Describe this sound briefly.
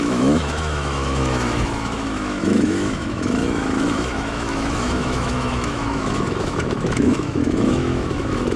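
Two-stroke 125 cc single engine of a 2020 Yamaha YZ125X dirt bike revving up and dropping back again and again in short pulls as the throttle is opened and closed.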